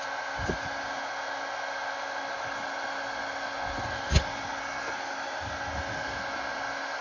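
Steady fan-like hum, with light handling noise from wires and blue butt-splice connectors: a soft knock about half a second in and a sharper click about four seconds in.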